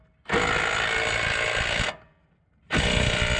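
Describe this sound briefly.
Cordless impact wrench hammering as it tightens an engine mounting bolt on a golf cart's underside. It comes in four bursts: a short blip.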